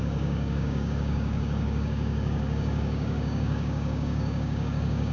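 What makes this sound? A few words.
bulldozer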